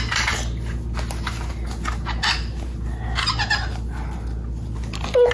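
Scattered light clicks and rattles of small toy cars being handled. Near the end comes one short, loud squeal from a toddler.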